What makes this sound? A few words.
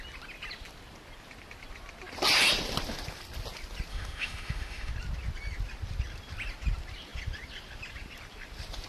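cockatoo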